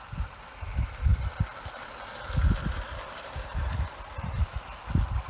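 A tinplate O-gauge model goods train passes close by, its wagons rolling and rattling along the garden-railway track in a steady run, strongest around the middle. Irregular low rumbles and thumps come and go over it.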